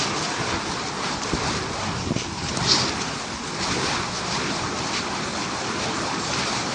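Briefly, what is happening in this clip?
Wind buffeting the microphone.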